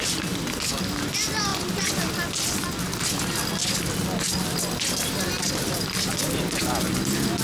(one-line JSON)
{"title": "仁愛公園, Yonghe Dist., New Taipei City - in the Park", "date": "2011-06-30 21:33:00", "description": "Children, In Park\nSony Hi-MD MZ-RH1 +Sony ECM-MS907", "latitude": "25.01", "longitude": "121.51", "altitude": "8", "timezone": "Asia/Taipei"}